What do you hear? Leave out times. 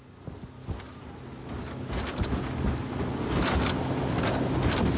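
Wind buffeting the microphone over the steady drone of a tour boat's engine.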